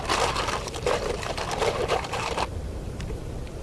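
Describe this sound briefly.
MRE plastic beverage bag of cranberry-grape drink mix being shaken to mix it.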